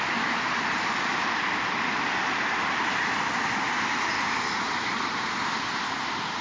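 Steady jet roar from a Boeing 787-9 fading slowly as it moves away onto the runway to land, mixed with road traffic from cars passing close by.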